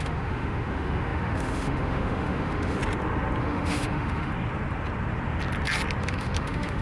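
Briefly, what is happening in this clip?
Packing tape and a package being handled: scattered crackles and scraping clicks over a steady low rumble.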